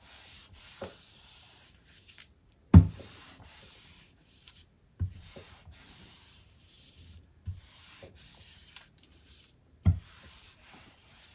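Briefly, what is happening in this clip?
Steam iron sliding back and forth over a plastic sheet laid on Perler beads, fusing them.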